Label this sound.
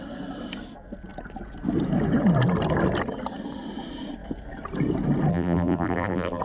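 scuba bubbles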